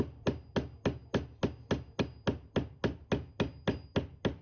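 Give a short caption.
Hammer tapping a flat steel wedge into the top of a hatchet's new wooden handle to lock the head on.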